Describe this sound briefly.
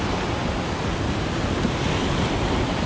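Big ocean surf breaking and washing over a rocky shoreline: a steady, loud rush of white water.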